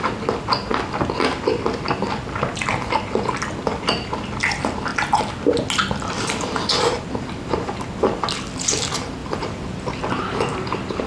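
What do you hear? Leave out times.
Close-miked chewing of bakso meatballs in spicy chili broth, with many short, irregular mouth clicks and smacks throughout.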